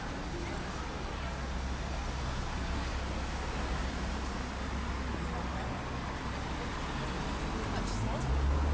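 Town-centre road traffic: cars driving past at low speed with a steady low rumble, which grows loudest near the end as a vehicle passes close.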